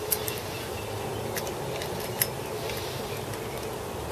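Scattered faint metallic clicks and ticks as a hex key turns set screws in a cast fly cutter body, irregular and a second or so apart.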